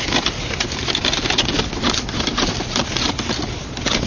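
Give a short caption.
Felt whiteboard eraser rubbing across a whiteboard: a faint run of quick scrubbing and scratching strokes.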